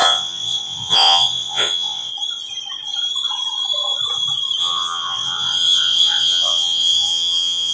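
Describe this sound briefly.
A steel spoon knocks and clatters against the inside of a black pressure cooker as rice and dal are stirred.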